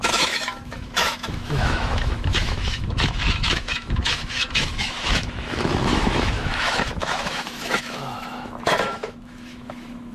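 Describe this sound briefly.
Small snow shovel chopping and scraping into packed, crusted snow: a run of irregular crunching, cracking strokes.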